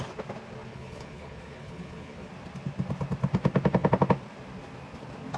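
A brief clatter, then a rapid run of mechanical clicks, about ten a second, growing louder for a second and a half before stopping.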